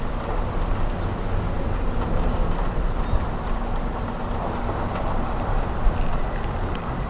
Port Hardy, BC, Canada - What Happens At The End Of The World
closer of Coast Guardian and airport for seaplane/ raining and desert day/
Recording with love